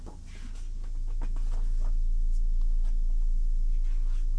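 Pages of a K-pop album photo book being turned and handled, with scattered paper rustles and light clicks over a steady low hum.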